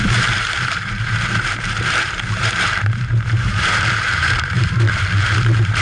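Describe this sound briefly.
Tour speedboat's engine running hard with a steady low drone, under a loud rush of water spray and wind on the microphone as the boat runs in close to the waterfalls.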